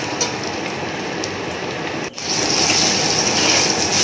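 Hard-boiled duck eggs sizzling in hot oil in a kadai, with a few light taps of a metal spatula. The sizzle cuts out for a moment a little past halfway, then comes back louder.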